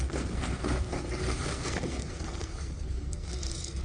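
Crushed stone being handled and set into bare earth, with a woven plastic sack rustling: irregular crunching, scraping and crinkling, with a sharper knock about a second in.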